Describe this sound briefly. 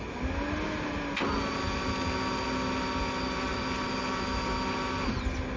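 Apple LaserWriter Pro laser printer switched on with a sharp click, running its power-on diagnostic self-test.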